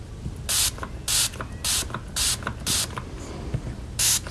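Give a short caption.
Cordless drill running in three long runs as it bores into a rotted wooden rafter, with short pauses between the runs.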